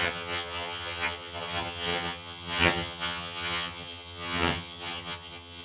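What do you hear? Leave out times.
Plastic sacks crinkling and rustling in irregular bursts as soil is moved in and out of them by hand.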